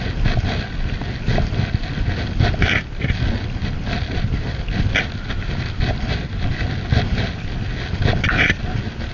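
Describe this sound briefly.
Footsteps walking on wet stone paving and cobblestones, with a low rumble on the microphone and a few sharper knocks among many small irregular clicks.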